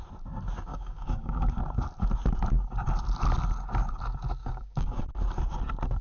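Camera handling noise as the camera is gripped, moved and fitted onto a tripod. The microphone picks up loud, irregular rumbling knocks and scraping.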